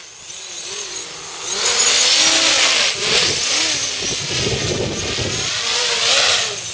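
V-tail quadcopter's four 2208 1100Kv brushless motors spinning 8-inch GemFan props on a 4-cell battery, a whine whose pitch rises and falls with every throttle change. It swells loudest about two and a half seconds in and again near the end.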